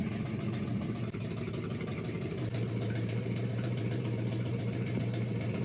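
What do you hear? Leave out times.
Lifted Chevrolet dually pickup's engine running at low revs while the truck manoeuvres.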